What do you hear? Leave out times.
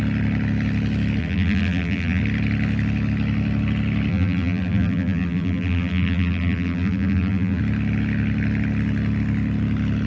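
Vintage piston aircraft engine running steadily at idle on the ground: an even, low drone that holds without revving.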